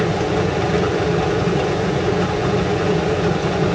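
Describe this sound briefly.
Steady electric motor hum with a constant pitched tone, and a few light clicks and taps from handling the hard drive's metal cover.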